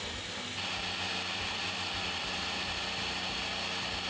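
Ninja blender motor running steadily as it blends hemp seeds into water, growing louder about a second in. Near the end a phone timer starts beeping.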